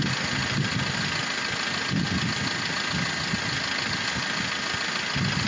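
Wind buffeting the microphone: irregular low rumbles and bumps over a steady faint hiss.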